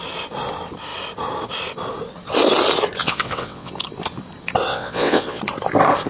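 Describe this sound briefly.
Close-miked chewing and biting of boiled sheep head, with fingers pulling apart its soft skin and meat, in short irregular bursts.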